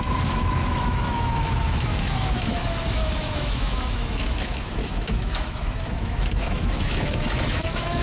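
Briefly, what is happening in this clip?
Electric motor of a ZEV T3-1 trike whining inside the cabin.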